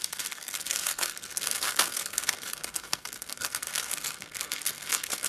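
Clear plastic bags of diamond painting drills crinkling as they are handled and unfolded, a steady crackle with many small clicks.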